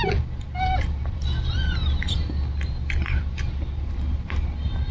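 Cat meowing: a short call falling in pitch at the start, a second shorter call just before a second in, then thinner, higher mews about two seconds in. One sharp click about four and a half seconds in.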